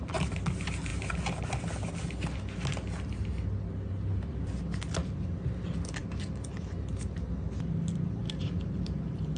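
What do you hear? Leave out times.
Paper-craft sounds of journaling: paper and card being handled, scraped and pressed onto a page, with a tape runner rolled across the paper and tweezers tapping a sticker down.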